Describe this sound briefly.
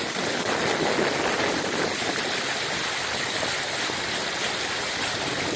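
Water rushing steadily along the bow of a moving boat as it pushes through the river, swelling briefly a couple of times.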